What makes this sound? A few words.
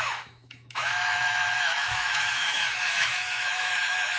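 pepper grinder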